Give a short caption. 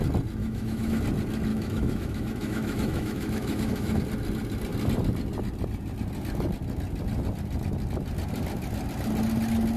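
1983 GMC Topkick dump truck's engine running while its hydraulic hoist raises the dump bed, with a steady whine over the engine.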